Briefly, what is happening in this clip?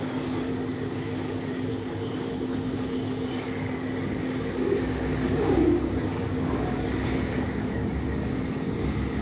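Steady room noise with a low, even hum.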